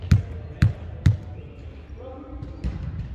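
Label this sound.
volleyball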